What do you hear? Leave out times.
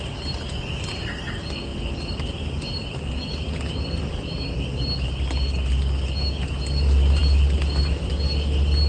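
Night chorus of crickets, a steady high trill.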